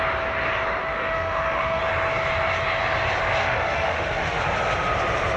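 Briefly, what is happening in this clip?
Jet airliner engines running steadily.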